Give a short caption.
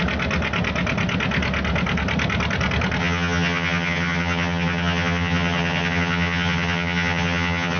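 Vintage John Deere tractor engine running steadily under full load as it pulls a weight-transfer sled, with an even, rapid firing pulse throughout.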